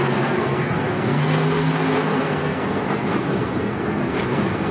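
Monster truck engines running and revving across the stadium floor, heard from high in the stands. A louder, steady engine note comes in about a second in and holds for about a second and a half.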